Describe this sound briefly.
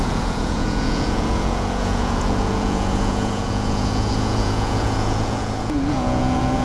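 Bajaj Pulsar NS200's single-cylinder engine heard from the rider's seat on the move.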